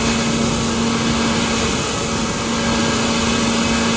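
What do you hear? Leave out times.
Concrete mixer truck's diesel engine running at steady raised revs with an even drone.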